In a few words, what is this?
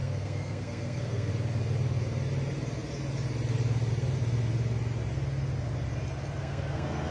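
motor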